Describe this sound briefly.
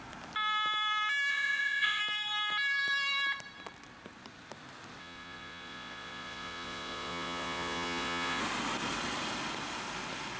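Ambulances with German two-tone sirens (Martinshorn) driving past on a wet road. Tyre hiss swells and fades as the vehicles pass.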